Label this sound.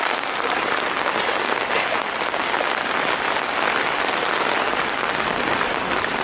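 rain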